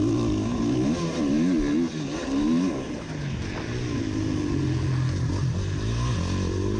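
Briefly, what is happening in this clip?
Motocross bike engine heard close up while it is ridden around a dirt track, its pitch rising and falling again and again with throttle and gear changes, over a steady rush of wind noise.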